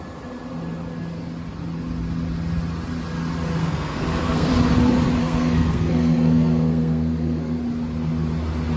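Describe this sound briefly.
ScotRail Class 170 Turbostar diesel multiple unit's underfloor diesel engines working under power as the train pulls away from the platform. The steady engine note grows louder.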